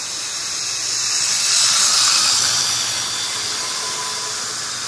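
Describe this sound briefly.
H0-scale model train of Piko locomotives hauling open coal wagons running round the track.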